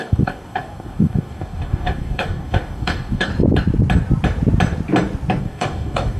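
A steady run of sharp, ringing metallic clinks, about three a second, like metal being struck over and over, with low rumbles underneath now and then.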